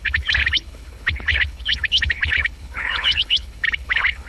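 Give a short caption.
Common quail calling: rapid clusters of short, sharp clipped notes, some ending in a small upward hook.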